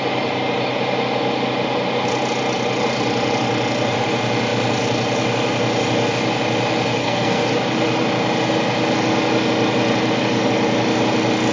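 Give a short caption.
A small power tool runs steadily while abrading material in a rubbing, filing-like way.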